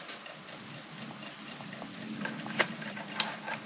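Light clicks and clinks of a camping lantern's metal handle and carabiner hook as the lantern is hung up and handled, with two sharper clicks near the end, over a faint steady low hum.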